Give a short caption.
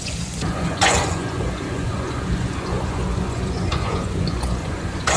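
Breaded jumbo shrimp deep-frying in a commercial fryer: a steady sizzle of bubbling oil over a low hum, with a few sharp metal clinks now and then.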